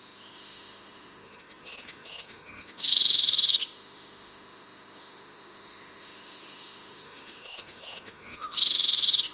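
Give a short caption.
Crested tit giving its rolling 'zizi-gürrr' call: a quick run of high thin notes dropping into a lower purring trill.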